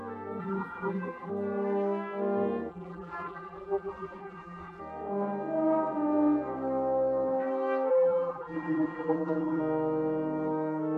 Mellbecks, Kirkby Stephen, UK - Band Practice
Kirkby Stephen Brass Band plays The Concierto de Aranjuez by Joaquín Rodrigo. This rehearsal wasn't the full band but has a lovely cornet solo.
North West England, England, United Kingdom